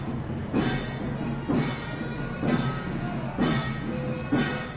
Daren St., Tamsui Dist., 新北市 - Traditional troupes
Traditional festival parade, Traditional troupes
Zoom H2n MS+XY